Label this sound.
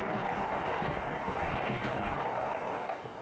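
gunfire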